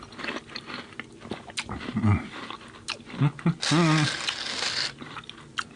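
Chewing and crunching of a dry, crumbly gluten-free vegan chocolate chip cookie, with many small mouth clicks. About four seconds in comes a short hummed sound with a loud breathy rush, the loudest moment.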